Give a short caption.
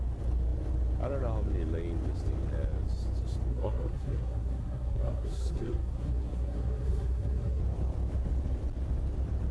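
Semi truck cruising at highway speed, heard from inside the cab: a steady low drone of the diesel engine and road noise.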